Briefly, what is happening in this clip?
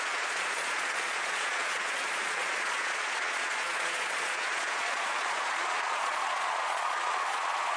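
A large audience applauding steadily, a dense, even wash of clapping.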